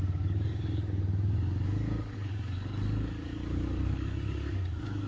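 TVS Raider 125 motorcycle's single-cylinder engine running as the bike is ridden off, a steady low engine note that dips briefly twice.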